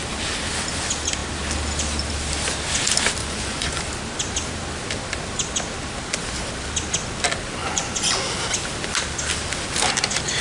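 Scattered small clicks and rustles of gloved hands handling a wire snare and twigs at a branch, with one sharp click near the end.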